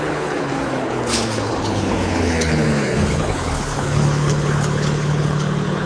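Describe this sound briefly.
BMW G82 M4's twin-turbo straight-six, fitted with an aftermarket downpipe and mid-pipe, running out on the road.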